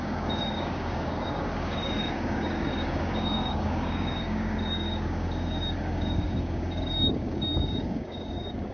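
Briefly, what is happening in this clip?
Kubota mini excavator running.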